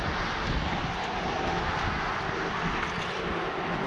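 Steady engine drone, even in level throughout.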